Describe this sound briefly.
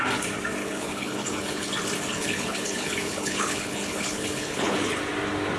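Aldi front-load washing machine in its wash cycle: water rushing and swishing in the drum over a steady motor hum.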